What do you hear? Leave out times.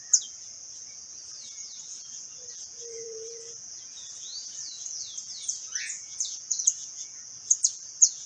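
Saffron finches chirping in quick runs of sharp, sweeping notes over a steady high-pitched insect drone.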